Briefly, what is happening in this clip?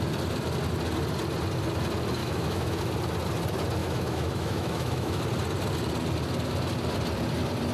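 Combine harvester running steadily under working load as it cuts ripe paddy: a loud, unbroken drone of the diesel engine and threshing machinery, heard from the driver's seat.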